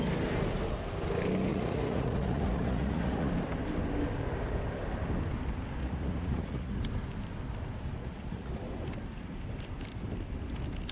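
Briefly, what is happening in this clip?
Road sound heard from a moving bicycle: wind rumbling on the microphone.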